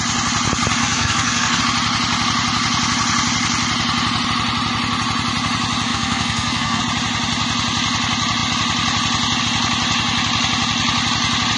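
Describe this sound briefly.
Engine-driven irrigation water pump running steadily: an even engine drone with water gushing hard from the discharge pipe in a continuous rushing hiss.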